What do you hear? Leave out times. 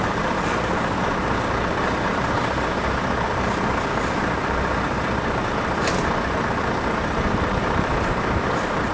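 Volvo FH truck's diesel engine idling steadily during coupling to a semi-trailer.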